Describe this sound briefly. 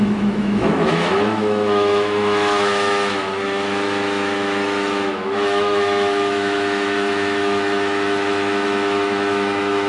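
2.5-litre Millington Diamond four-cylinder race engine on a dyno under ECU mapping.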